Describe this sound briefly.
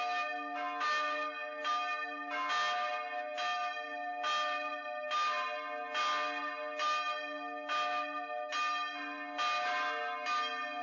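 Several church bells ringing together up close in the belfry. A steady, even run of overlapping strokes, with the bells' deep hum carrying on between them.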